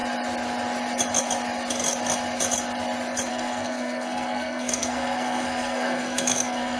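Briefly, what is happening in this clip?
Electric hand mixer running steadily at one speed, its beaters whipping a mousse mixture in a glass bowl.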